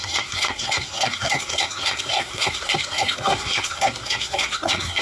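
A metal spoon stirring seasonings into liquid in a plastic measuring cup, with rapid repeated clicks of the spoon against the cup and light sloshing of the liquid.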